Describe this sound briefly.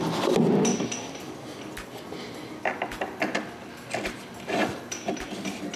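Scattered clicks, knocks and rubbing from hands handling and fitting an RC jet's tail boom onto its fuselage.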